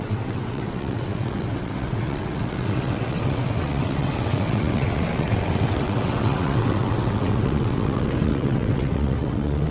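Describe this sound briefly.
Generator engine running steadily.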